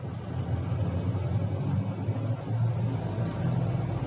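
Mahindra Bolero's diesel engine and road noise heard from inside the cabin while driving along a highway: a steady low drone.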